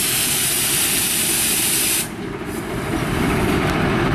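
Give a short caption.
TEM18DM diesel shunting locomotive running light past at low speed, its diesel engine and wheels making a steady rumble.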